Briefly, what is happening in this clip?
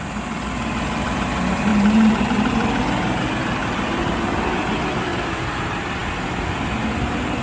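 New Holland tractor's common-rail diesel engine running at low speed, picking up briefly in pitch a couple of times as it is driven.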